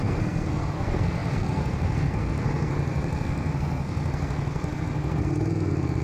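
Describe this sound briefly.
Motorcycle engine running steadily while riding at road speed, with wind rushing over the helmet-mounted microphone.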